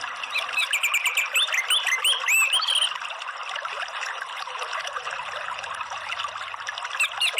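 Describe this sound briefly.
Steady running water, a trickling stream.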